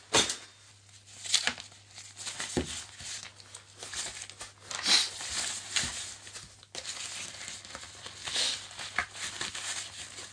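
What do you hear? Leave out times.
Camping gear being handled and packed by hand: nylon stuff sacks, a tarp and a zippered pouch rustling and crinkling in irregular bursts, with a few soft knocks of items set down on a wooden floor.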